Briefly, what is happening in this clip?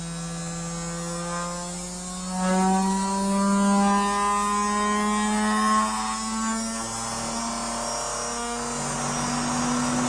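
Vacuum cleaner motor spinning a CD up to high speed.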